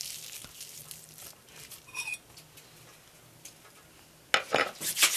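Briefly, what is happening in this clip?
Water from a washstand's tank running and splashing into an enamel basin as hands are washed, among clinks and knocks of kitchen handling.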